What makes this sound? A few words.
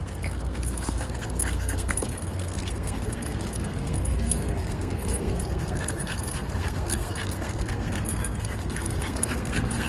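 dog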